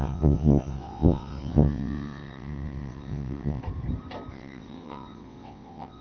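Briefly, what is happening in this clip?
Soil and rocks tipped from a JCB 3CX backhoe loader's front bucket crash into a steel dump truck bed.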